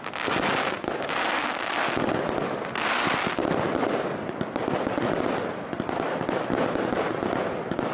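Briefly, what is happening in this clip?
Fireworks display: a dense barrage of aerial shells bursting in rapid succession amid continuous crackling.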